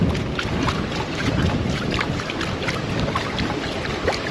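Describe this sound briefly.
Stream water splashing and sloshing as people wade and work a hand scoop net, with many small sharp splashes and clicks scattered through a steady rush of water.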